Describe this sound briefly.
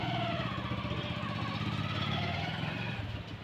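An engine idling steadily.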